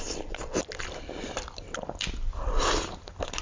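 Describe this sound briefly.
Close-miked eating: a person biting and chewing tandoori chicken and naan dipped in butter chicken gravy, in irregular bites and wet chews.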